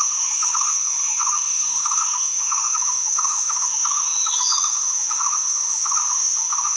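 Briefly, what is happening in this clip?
Forest insect chorus.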